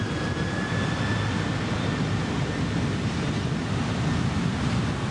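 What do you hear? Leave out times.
Boeing 737-700's CFM56-7B turbofan engines spooling up to takeoff thrust on the takeoff roll.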